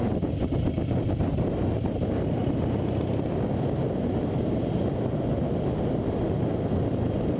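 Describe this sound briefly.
Harley-Davidson V-twin motorcycle engine running under way, heard close up from a fender-mounted camera as a steady, loud rumble.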